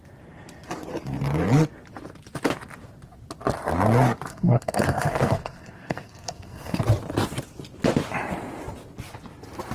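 Large cardboard shipping boxes being handled and opened: cardboard scraping and rustling with a few sharp knocks, the loudest about eight seconds in. A man's brief muttering comes twice in the first half.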